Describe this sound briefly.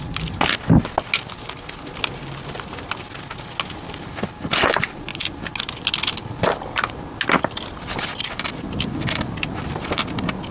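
Scattered light clicks, taps and scrapes of a guitar overdrive pedal being reassembled by hand, with parts, nuts and screws handled against its aluminium enclosure.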